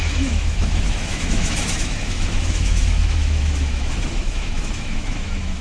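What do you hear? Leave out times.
Inside a moving East Lancs Esteem-bodied Scania N230UB single-deck bus: the diesel engine and road noise run steadily, swelling and easing with the driving, under a continuous high hiss from a loud air leak in the bus's air system.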